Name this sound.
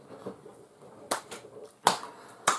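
clicks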